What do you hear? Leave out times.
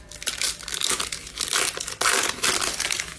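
Foil wrapper of a 2020 Bowman Chrome baseball card pack being torn open and crinkled by hand.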